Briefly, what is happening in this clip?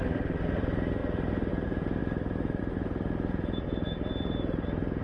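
Kart's small single-cylinder four-stroke engine running close behind the seat, its pitch rising and falling with the throttle through the corners.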